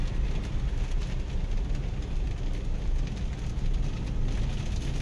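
Inside a car driving through heavy rain: a steady low rumble of engine and tyres on the wet road, with rain hitting the windscreen and roof.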